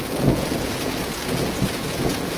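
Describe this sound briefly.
Distant thunder rolling.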